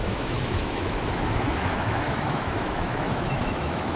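Shallow, fast river rushing over rocks and boulders: a steady rush of white water.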